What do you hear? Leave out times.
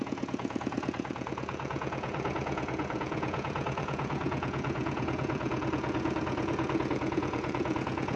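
Fishing boat's engine running steadily with a fast, even chug.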